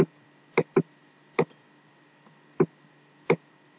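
Computer mouse clicking: six sharp, single clicks at uneven intervals while handwriting is drawn onto an on-screen document with a pen tool.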